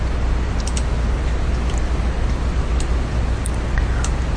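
A handful of scattered, faint clicks from a computer mouse being clicked and scrolled, over a low steady hum.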